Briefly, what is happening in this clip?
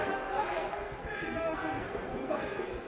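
Several voices shouting and calling out across a large hall, overlapping and echoing, with a few dull thuds among them.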